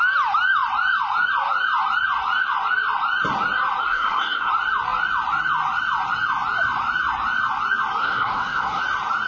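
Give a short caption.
Emergency vehicle siren sounding a fast yelp.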